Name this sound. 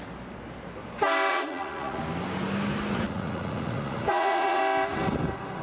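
train horn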